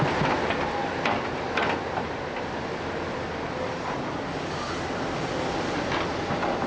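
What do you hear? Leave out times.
Crawler excavator at work: its diesel engine running steadily under load with a faint steady whine, and a few sharp metallic clanks from the bucket and boom.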